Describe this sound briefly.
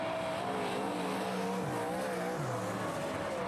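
Engines of several winged open-wheel dirt-track race cars running hard as they lap the speedway. Their pitch repeatedly rises and falls as they accelerate, pass and lift through the turns.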